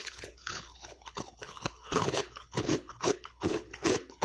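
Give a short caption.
Close-up crunching and chewing of crushed, refrozen ice in the mouth.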